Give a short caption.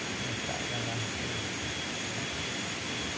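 Steady outdoor background noise, a continuous rush with thin, unchanging high-pitched tones over it.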